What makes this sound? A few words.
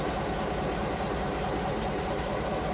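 diesel locomotive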